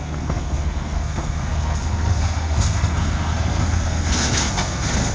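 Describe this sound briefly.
Narrow-gauge Darjeeling Himalayan Railway train sounding its horn in three long blasts.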